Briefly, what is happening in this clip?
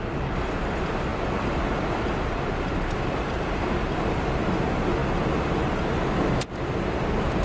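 Steady engine and road noise of a car being driven, heard from inside the cabin, with a faint high whine through the first two-thirds.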